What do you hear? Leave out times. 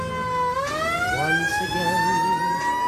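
A siren wailing.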